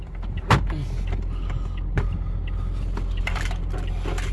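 Car running, heard from inside the cabin: a steady low hum, with a sharp click a little under a second in and another about two seconds in.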